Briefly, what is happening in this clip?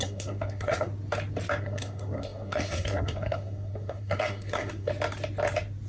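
Plastic balls rattling and rolling around the tracks of a three-tier plastic cat ball tower toy as kittens bat at them, an irregular run of clicks and knocks. A steady low hum sits underneath.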